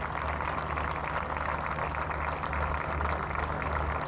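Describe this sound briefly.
Large audience applauding steadily after a dance performance, a dense patter of many hands clapping.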